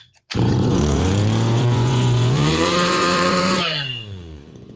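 Stihl FS2650 brush cutter engine, freshly started after priming and choking, comes in loud about half a second in and runs fast. It revs higher at about two and a half seconds, then drops back to a quieter idle near the end.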